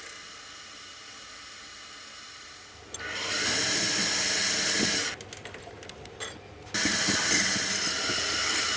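A mini milling machine's spindle running with a drill bit, whining steadily, then growing louder twice, from about three seconds in and again from about six and a half seconds in, as the bit bores into aluminium.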